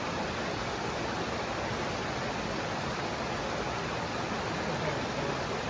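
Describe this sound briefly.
A small mountain creek, running a little high, rushing and splashing steadily over rocks and small cascades.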